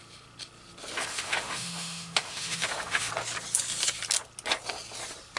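Loose vintage magazine pages being handled and shuffled by hand: irregular paper rustling with small crinkles and taps as the sheets are moved. A faint steady low hum sits underneath from about a second in.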